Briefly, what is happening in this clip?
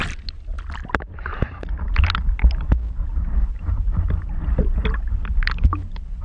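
Water rushing and knocking against a submerged camera, heard muffled through its housing: a steady low rumble with many irregular sharp clicks and knocks.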